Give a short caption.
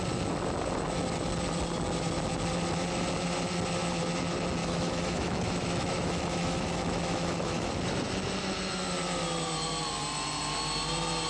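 Multirotor octocopter's electric motors and propellers whirring steadily, a pitched buzz that shifts up and down with throttle.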